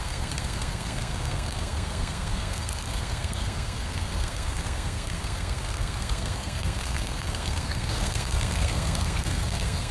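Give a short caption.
Steady rain falling on leafy bushes, with scattered sharp drops ticking over an even hiss and a steady low rumble underneath.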